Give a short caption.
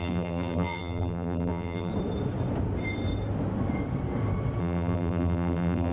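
Underground colliery train running on rails through a mine roadway: a steady rumble of the wheels.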